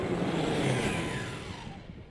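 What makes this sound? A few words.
RC car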